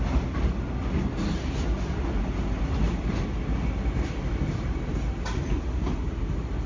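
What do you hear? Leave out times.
NYC subway work train of R32 cars hauling R127 refuse cars passing close by on the elevated track: a loud steady rumble of steel wheels on rail, with occasional sharp clicks as the wheels cross rail joints.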